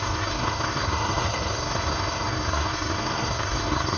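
Chevrolet Colorado's 2.8L Duramax four-cylinder turbodiesel idling, with steady high tones over the engine note. The electric fuel pump is running loud, which the owner puts down to air still being worked out of the fuel system after the filter change.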